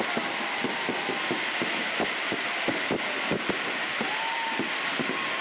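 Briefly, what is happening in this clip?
Fireworks display: a rapid, irregular run of bangs over continuous crackling and crowd noise, with short pitched whoops or whistles scattered through.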